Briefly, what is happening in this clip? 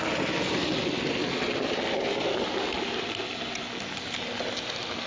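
HO scale model train rolling along the track right under the microphone: a steady rumble of wheels and motor on the rails.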